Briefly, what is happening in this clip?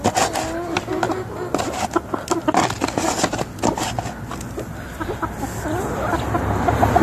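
Farm animals calling, with short pitched calls scattered among sharp clicks and knocks.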